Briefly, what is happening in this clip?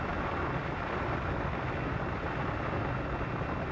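Steady background room noise: a low hum and hiss with no distinct events.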